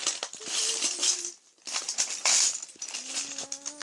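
Clattering and rustling of small plastic toy pieces being handled, with many quick irregular clicks mixed with camera handling noise. A brief steady low tone sounds near the end.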